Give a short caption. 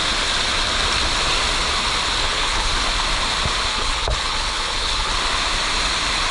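Rocky jungle stream rushing over stones in a steady hiss of water.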